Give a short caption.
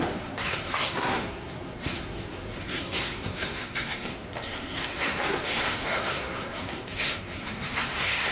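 Handling noise from a car-stereo head unit in its plastic dash frame being lifted, turned and set back on a foam pad.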